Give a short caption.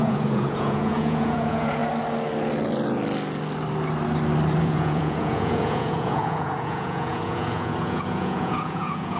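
A pack of chained-together race cars running laps on a short oval, their engines rising and falling in pitch as they accelerate off the turns and pass.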